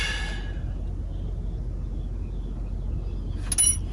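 A breathy exhale trailing off a spoken word at the start, then a steady low rumble, with a single short, sharp click near the end.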